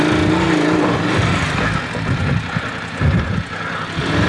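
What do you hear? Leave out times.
Large adventure motorcycle climbing a steep, loose gravel and sand track, the engine revving up and down in surges with the throttle, with tyres crunching over stones.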